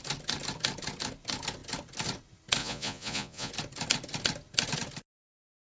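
Typewriter typing: a fast, uneven run of key strikes with a short pause a little over two seconds in, then it cuts off suddenly just after five seconds.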